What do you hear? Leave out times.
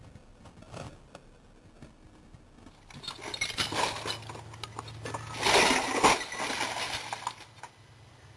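Smashed old CRT television's broken glass and loose parts clinking, rattling and crashing as the set is handled and thrown, a few small clinks early.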